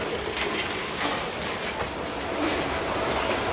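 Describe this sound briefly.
Loaded freight hopper cars rolling slowly past, their wheels clicking over rail joints, with some thin wheel squeal.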